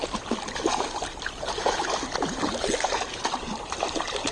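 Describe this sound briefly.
River water lapping and sloshing at the edge of a rocky bank.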